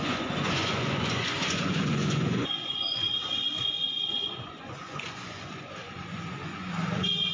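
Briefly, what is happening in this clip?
Street traffic with vehicle horns honking several times.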